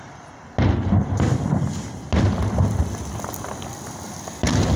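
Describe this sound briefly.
Aerial firework shells bursting, each boom trailing off with smaller pops and crackle.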